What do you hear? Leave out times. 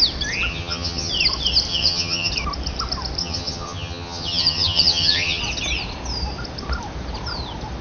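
A chorus of small wild birds chirping and trilling, several at once and overlapping, with repeated runs of rapid, evenly spaced notes.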